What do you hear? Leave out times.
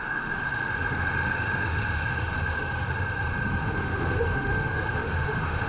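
Underwater ambience picked up by a camera in a dive housing.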